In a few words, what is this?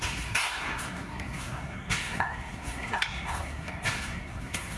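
stationary engine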